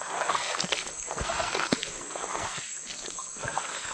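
Footsteps sloshing and splashing through shallow floodwater over the forest floor, irregular wading steps, over a steady high insect drone.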